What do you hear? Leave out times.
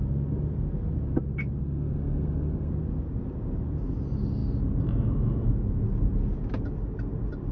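A car's engine and road noise heard from inside the cabin: a steady low rumble.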